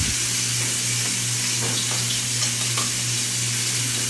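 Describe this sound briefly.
Brined fish (daing) frying in pomace olive oil in a non-stick pan: a steady sizzle, with a few light clicks scattered through it, over a steady low hum.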